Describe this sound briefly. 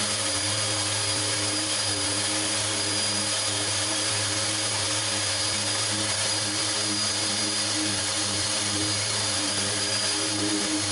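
Electric random orbital sander with dust extraction running steadily, sanding primer on a car body panel with fine abrasive mesh.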